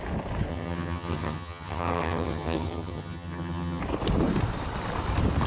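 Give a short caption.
Wind buffeting an action camera's microphone on a fast mountain-bike descent, over a steady rumble of tyres on a dirt trail. Irregular knocks and rattles come from the electric mountain bike over roots and bumps.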